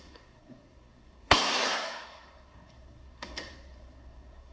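A primer in a primed empty pistol case fired by a barrel test fixture: one sharp pop about one and a half seconds in, ringing off over about half a second. A few small metallic clicks come from the fixture's firing mechanism before and after.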